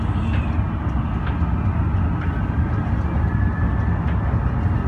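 Steady low rumble of airport apron noise, with a few faint clicks and a faint high whine that rises slightly about halfway through.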